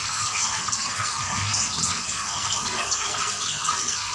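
Steady trickling water, a continuous light hiss with faint small splashes and drips.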